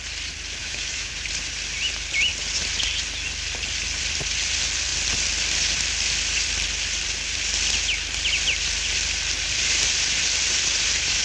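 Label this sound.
film soundtrack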